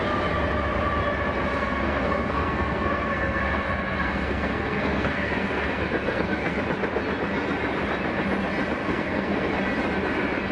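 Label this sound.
freight train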